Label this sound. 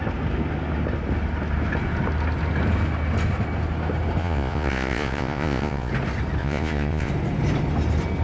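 train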